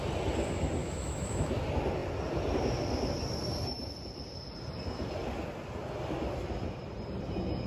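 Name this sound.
passenger train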